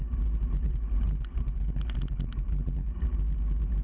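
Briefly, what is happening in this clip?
Steady, loud wind buffeting and road rumble on the microphone of a GoPro Hero 3 mounted on the handlebars of a moving bicycle.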